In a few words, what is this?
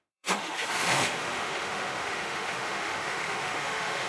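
engine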